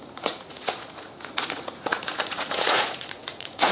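Clear plastic packaging crinkling and crackling in the hands as it is unwrapped, in irregular bursts that grow busier and louder in the second half.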